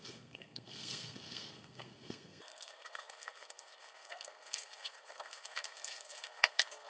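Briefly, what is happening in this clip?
Soft, close-up chewing of stuffed garlic bread, mouth closed.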